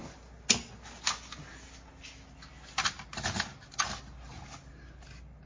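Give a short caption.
Plastic clicks and rattling as the wiring-harness connector on an engine control unit is unlatched and worked free, with a few sharp clicks at irregular moments.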